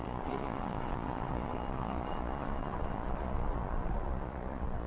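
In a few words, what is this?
traffic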